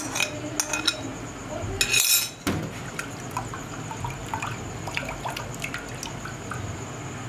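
Grated potato shreds and their soaking water tipped from a glass bowl into a stainless steel mesh strainer. The glass clinks against the strainer a few times, water pours through in a short splash about one and a half seconds in, then drips from the strainer into the bowl below.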